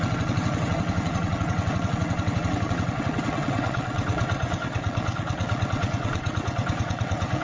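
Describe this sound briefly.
Two-wheel hand tractor's diesel engine running steadily while tilling a flooded rice paddy.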